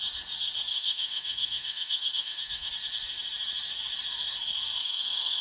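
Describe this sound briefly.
Chorus of cicadas buzzing steadily, a dense high-pitched drone that holds without a break.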